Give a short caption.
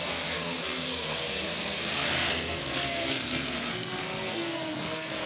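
A pack of speedway sidecar outfits racing round the track, several motorcycle engines running hard at once.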